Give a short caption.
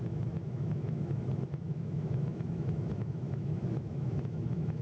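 Steady, low cabin noise inside a Boeing 777-300ER in its climb: airflow over the fuselage and the two GE90-115B turbofans, an unbroken rumble with a faint steady hum.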